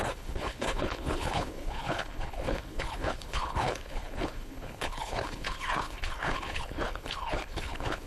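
A person biting and chewing chunks of granular frozen ice, a dense, irregular run of crisp crunches, several a second.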